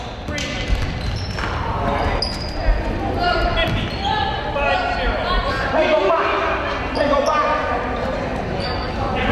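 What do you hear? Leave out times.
Basketball game sounds in a gym: a ball dribbling and bouncing on the hardwood court under steady voices of players, coaches and spectators.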